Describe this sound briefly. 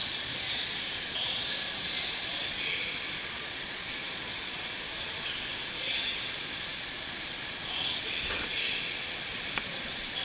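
Steady rushing hiss of water pumped across an indoor surf simulator's sheet wave, heard close by.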